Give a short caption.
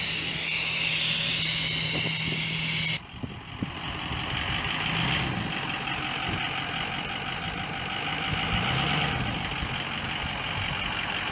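6.0L V8 turbo diesel of a Ford F350 Super Duty running.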